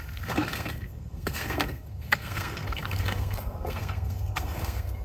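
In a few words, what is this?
campfire ashes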